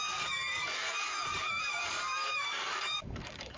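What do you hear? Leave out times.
Wooden Ferris wheel squeaking as it turns.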